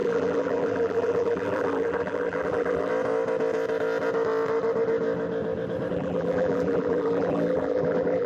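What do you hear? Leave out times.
Supercharged V8 in a VK Commodore held at high, steady revs in a burnout, the rear tyres spinning in clouds of smoke. Several times the revs dip briefly and climb straight back.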